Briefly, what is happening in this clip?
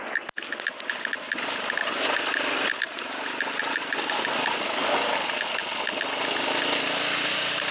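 Dirt bike engine running as it rides down a rough, rocky trail.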